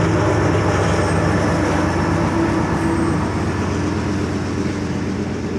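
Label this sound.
freight train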